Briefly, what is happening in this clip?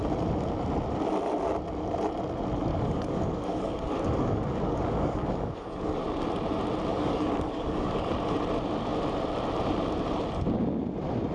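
Wind rushing over the microphone and tyres rolling on rough asphalt on an unpowered gravity speed trike descending at speed. The noise is steady and loud, easing briefly a few times.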